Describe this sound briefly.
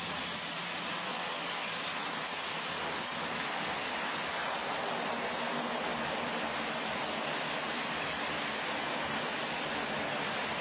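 Twin turboprop engines of a small high-wing passenger plane running loud and steady close by as it taxis and turns on the runway, a dense rushing drone with an even level throughout.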